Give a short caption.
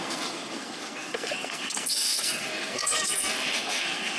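Baby long-tailed macaque screaming.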